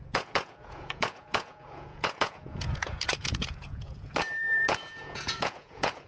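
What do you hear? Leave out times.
Rapid pistol fire from a red-dot-sighted handgun: dozens of sharp shots in quick pairs and short strings, with brief pauses between them.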